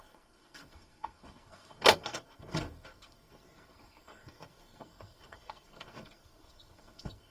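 A wooden cabin door being unlatched and opened, with two sharp knocks or clacks about two and three seconds in, and another click near the end.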